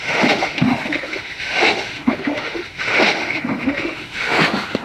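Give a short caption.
Water being bailed out of a shallow muddy canal with a bucket.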